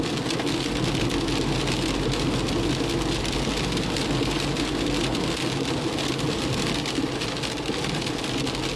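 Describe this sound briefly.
Heavy rain pattering on a car's windscreen and body while driving on a soaked road, heard from inside the car, over a steady hum of tyres and engine.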